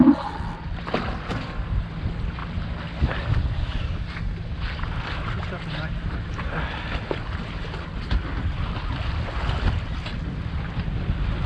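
Steady wind rumble on the microphone, with water washing against the hull of a boat at anchor on open sea, and a few faint clicks.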